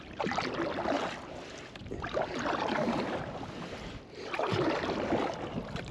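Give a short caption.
Kayak paddle strokes.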